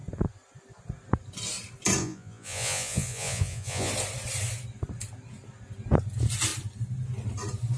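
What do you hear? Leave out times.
Corn flakes deep-frying in hot oil in a kadhai, with a metal wire-mesh strainer ladle knocking against the pan a few times.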